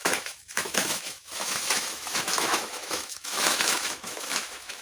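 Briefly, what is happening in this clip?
Plastic film and bubble wrap crinkling and tearing as they are pulled off packed furniture panels.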